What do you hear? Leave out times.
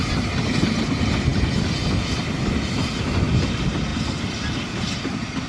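Narrow-gauge steam tank locomotive LYD, a 2-6-2T, hauling a train of coaches past on the track.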